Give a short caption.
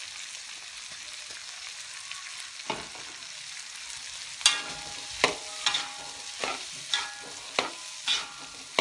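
Metal spatula striking and scraping a steel wok, each clang ringing, over the steady sizzle of nasi goreng frying.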